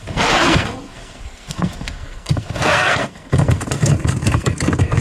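Handling noise in a small plastic boat: two short rushing noises, then a quick run of knocks and clatter as gear is moved about.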